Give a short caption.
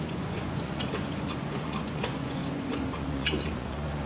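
A person chewing soft cinnamon pancakes with peach compote, with scattered small wet clicks from the mouth and fork, over a faint steady low hum.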